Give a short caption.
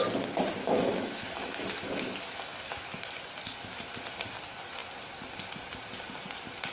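Sliced onions frying in hot oil in a pot, a steady sizzle with fine crackles; the onions are still pale, early in frying to a golden brown.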